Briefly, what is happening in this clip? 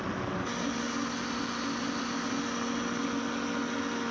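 Vitamix countertop blender motor running steadily, puréeing a thick avocado and tomatillo mixture into guacamole.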